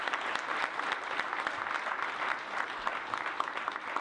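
A crowd applauding: many people clapping their hands in a dense, steady patter.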